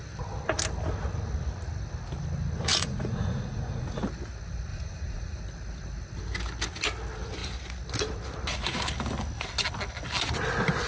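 Socket ratchet and socket working the throttle body mounting bolts: quiet, scattered metallic clicks and clinks, a few at first and more often about six to ten seconds in.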